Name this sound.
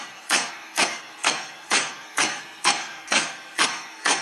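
ticking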